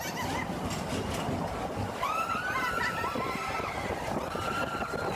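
Roller coaster train running fast along its track, a loud steady rumble and rattle heard from a seat in the car, with several rising-and-falling high cries over it.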